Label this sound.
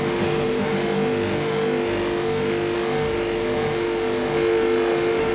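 electrical hum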